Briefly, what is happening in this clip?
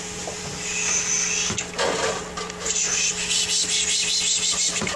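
Graphite pencil scratching over tracing paper in quick repeated strokes as lines are gone over to transfer a drawing.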